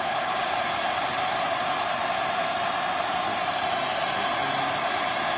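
Propane torch burning steadily, its flame giving a steady, even rushing hiss.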